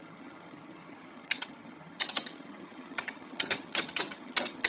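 Typing on the keyboard of a Teletype Model 43 KSR teleprinter: sharp, irregularly spaced key clicks in small clusters, starting about one and a half seconds in.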